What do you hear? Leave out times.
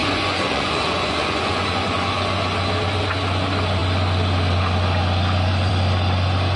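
Turbo diesel engine of a 220 PS Mitsubishi Fuso dump truck pulling steadily uphill at low speed on a slippery mud slope, a steady low drone.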